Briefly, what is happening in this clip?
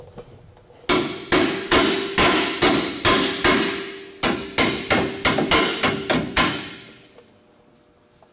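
Hammer blows on the steel front suspension parts of a Ford F-150, each strike ringing metallically.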